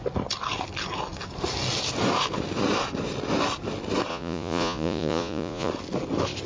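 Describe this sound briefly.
Close-miked crunching and chewing of mouthfuls of freezer frost, a run of sharp crackly crunches.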